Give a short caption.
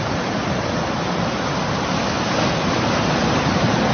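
Sea surf breaking and washing over a rocky shore.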